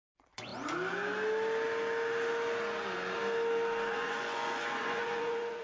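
Vacuum cleaner switched on about half a second in, its motor whine rising as it spins up, then running steadily.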